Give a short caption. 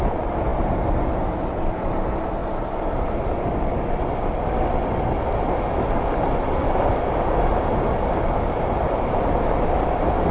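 Motorcycle ridden along a road at speed: a steady rush of engine, tyre and wind noise on a handlebar-mounted camera's microphone.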